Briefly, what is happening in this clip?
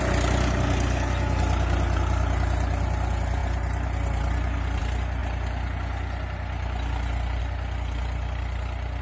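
Mahindra tractor's diesel engine running steadily while it pulls a cultivator through tilled soil.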